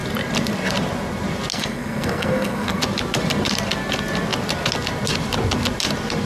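Palette knife tapping and dabbing cold wax and oil paint onto a painting: a run of small, irregular clicks, the sharpest about six seconds in.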